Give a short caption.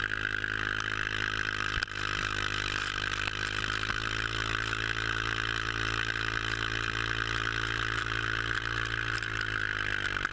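Engine of a vehicle towing a man through deep snow, running steadily under a constant hiss of churned snow.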